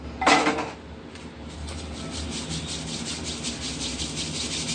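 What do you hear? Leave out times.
A spatula scraping roasted chana dal through hot salt in a pan.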